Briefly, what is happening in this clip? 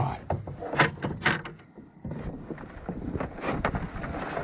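Wind buffeting the microphone, with scattered knocks and bumps on a small plastic boat.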